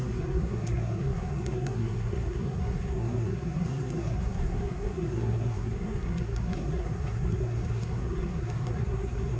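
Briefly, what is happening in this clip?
Airbus A330 cabin noise while taxiing: a steady low rumble with a constant engine hum.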